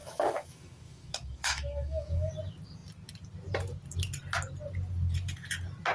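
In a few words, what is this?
egg cracking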